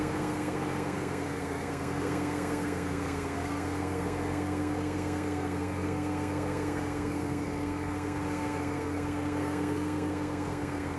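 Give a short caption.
Caterpillar D7 crawler bulldozer's diesel engine running steadily as the machine pushes a load of dirt with its blade. It is a constant drone with a strong tone that wavers a little in pitch.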